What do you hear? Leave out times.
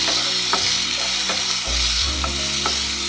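Diced pieces sizzling in a frying pan on a gas stove, with a wooden spatula knocking and scraping against the pan as they are stirred.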